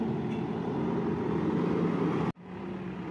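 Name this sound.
backhoe loader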